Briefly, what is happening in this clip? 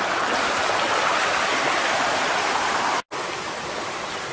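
Shallow mountain stream rushing over rocks, a steady hiss of water.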